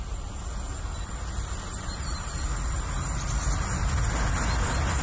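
Train approaching: a low rumble that grows steadily louder, with the noise of the train on the rails filling in toward the end.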